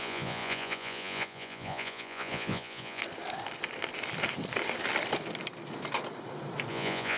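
Mountain bike riding fast downhill on a dirt forest trail: tyres crunching over soil, roots and loose debris, with frequent clicks and rattles from the bike over the bumps.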